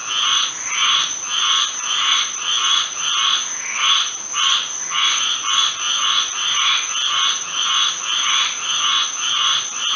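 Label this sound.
frog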